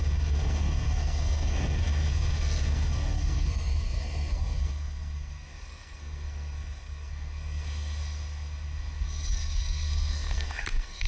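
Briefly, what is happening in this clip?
Boat engine running with a steady low drone while the wake water rushes and churns behind the stern.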